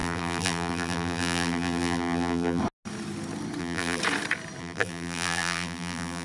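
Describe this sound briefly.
Small spade scooping and scraping through a heap of lump charcoal, the pieces clicking and clattering as they are shovelled into a bucket, with people talking.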